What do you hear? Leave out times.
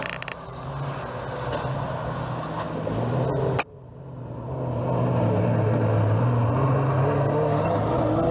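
Engines of several old GAZ trucks racing on a dirt track, their pitch rising and falling as they rev, shift and pass.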